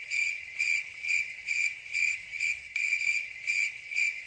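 Insect chirping: one steady high-pitched trill that swells in even pulses about two to three times a second, like a cricket.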